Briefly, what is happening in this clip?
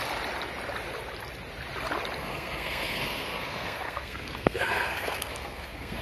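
Calm sea water sloshing and lapping around someone wading out from a stony shore, with a few brief splashes. Wind buffets the microphone.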